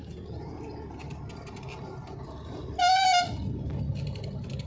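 Vehicle running along a road with a steady low engine and road rumble; about three seconds in, a horn sounds once for about half a second, the loudest thing heard.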